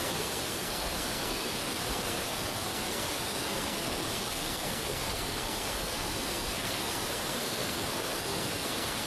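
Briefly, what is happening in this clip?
Steady rush of a mountain river running over rocks and small rapids.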